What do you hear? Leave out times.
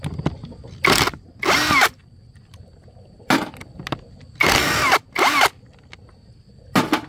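Cordless impact driver run in short bursts, about a dozen and a half spread across the time with quiet gaps between, undoing the rusted bolts on an old high-pressure pump's housing.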